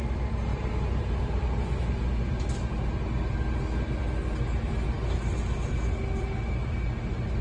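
Volvo D7C 7.3-litre diesel engine of a Volvo B7TL double-decker bus pulling under way, heard inside the passenger saloon as a steady low drone, with a faint whine from the ZF Ecomat automatic gearbox above it. A brief knock about two and a half seconds in.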